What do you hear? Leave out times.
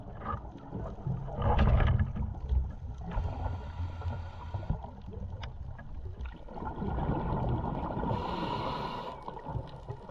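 Underwater sound of a diver breathing through a scuba regulator.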